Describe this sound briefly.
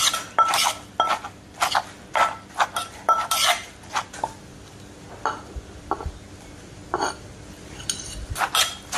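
A metal spoon clinking and scraping against a clay mortar as green papaya salad is tossed and mixed with a wooden pestle, in irregular runs of short clinks, some with a brief ring.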